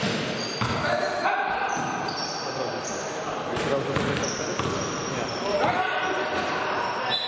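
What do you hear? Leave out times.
Basketball game in an echoing sports hall: the ball bouncing on the court floor over and over, sneakers squeaking in short high chirps, and players calling out to each other.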